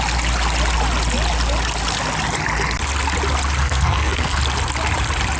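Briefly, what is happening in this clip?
Shallow stream running over stones with a steady trickling rush.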